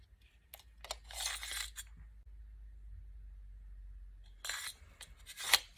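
Steel 8-round pistol magazine being lifted from the case's foam and handled: a few light metallic clicks and scrapes, a brief rustle about one and a half seconds in, and a cluster of clinks near the end.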